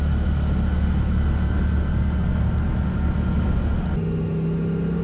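CFMOTO ZForce 800 side-by-side's V-twin engine running at a steady trail-cruising speed, a low, even drone. Its tone changes abruptly about three and a half seconds in.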